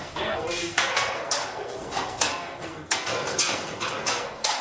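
Sharp metal knocks and clanks from the metal panels of a biogas digester mould being fitted and hammered together, coming irregularly several times a second, each with a short ringing tail.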